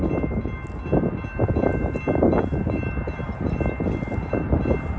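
Distant freight locomotive horn sounding as a steady chord, with gusts of wind buffeting the microphone.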